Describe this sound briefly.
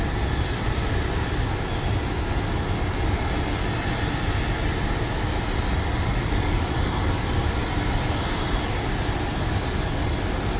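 Steady noise from parked jet aircraft on an airport apron: a constant high whine over a low rumble, with no change in pitch.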